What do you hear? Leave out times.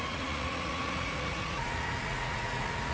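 Engine and machinery noise from several short cut-together clips of heavy equipment, among them a crane's cable winch and a Liebherr crawler crane.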